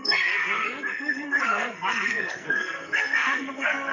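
A dog barking repeatedly, loud and close to the microphone, over a man's voice.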